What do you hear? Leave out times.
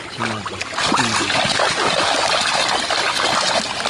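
Pond-farmed fish thrashing and splashing in shallow, muddy water as a seine net is hauled in to the bank, the splashes coming irregularly throughout.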